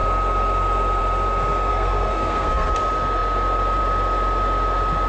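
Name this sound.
air cooler fan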